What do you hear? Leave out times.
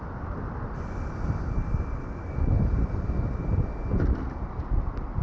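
Street ambience at a bus stop: steady road traffic noise with irregular low rumbles.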